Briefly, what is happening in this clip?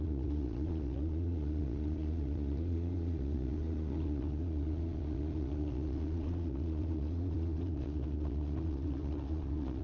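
Boat motor running steadily at constant speed, a loud, even drone with no change in pitch.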